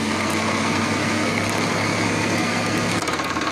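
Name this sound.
tractor engine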